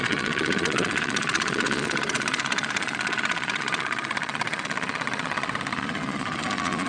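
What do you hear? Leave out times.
Single-cylinder diesel engine of a Kubota two-wheel tractor chugging with a rapid, steady beat as it hauls a loaded trailer through a field.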